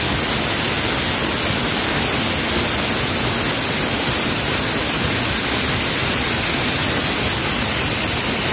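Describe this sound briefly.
Sandblasting nozzle blasting grit with compressed air against a rusty excavator hydraulic cylinder to strip it for repainting: a steady, loud hiss.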